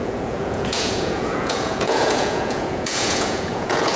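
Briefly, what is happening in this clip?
Steady rumble of a glass-bottom tour boat under way.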